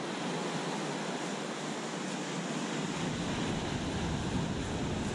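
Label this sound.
surf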